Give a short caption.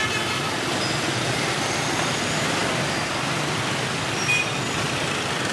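Dense motorbike and scooter traffic: many small engines running together in a steady din, with a few short horn beeps.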